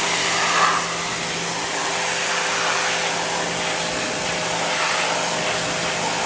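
WAP electric pressure washer running steadily, its high-pressure jet hissing as it sprays a motorcycle's rear chain and sprocket, with a steady motor hum underneath.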